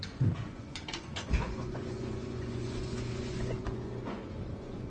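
Several sharp clinks of dishes and serving utensils at a buffet counter, followed by a steady mechanical hum with a faint hiss that lasts about two and a half seconds and then stops.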